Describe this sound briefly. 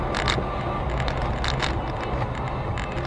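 Car driving on a snowy highway, heard inside the cabin: steady road and engine noise with scattered sharp clicks.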